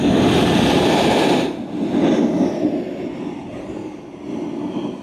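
Sea blowhole blasting: a loud rush of air and sea spray forced up through the hole in the rock. It drops off about one and a half seconds in and fades away, with a few smaller surges.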